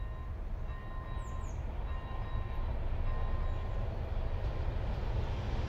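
Diesel locomotive approaching, its low engine rumble slowly growing louder. Early on a faint ringing tone pulses on and off, then fades out, and two short falling chirps come about one and a half seconds in.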